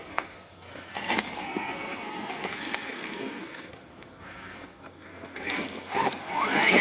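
Brushless electric motor of an Arrma Outcast 4S RC stunt truck driving over dirt and weeds, heard from a camera mounted on the truck. The motor whine climbs sharply in pitch and grows loud in the last second or so as the truck accelerates.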